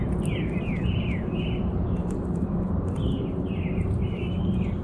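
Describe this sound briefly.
Backyard songbirds chirping in repeated runs of quick descending notes over a steady low background rumble.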